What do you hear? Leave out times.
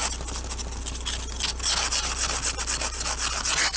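Plastic ice scraper scraping frost and ice off a van's windows in quick, repeated strokes, over a steady low hum.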